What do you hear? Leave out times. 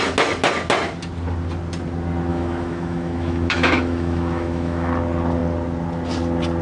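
Hammer tapping the edge of a sheet-steel car body panel, folding over a flange that has been slit with relief cuts so it can follow the curve.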